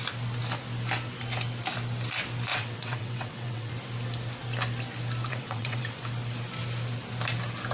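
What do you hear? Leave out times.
Wooden pepper mill grinding peppercorns: a run of irregular small crunching clicks as the top is twisted, over a steady low hum.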